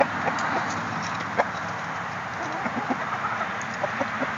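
Hens clucking in short, scattered notes over a steady background hiss.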